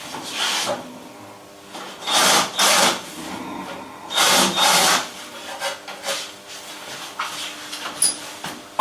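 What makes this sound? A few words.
wood sanding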